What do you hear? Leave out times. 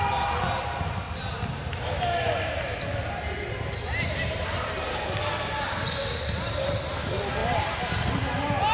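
A basketball bouncing on a hardwood gym floor, with several sharp bounces heard over indistinct voices echoing in a large gym.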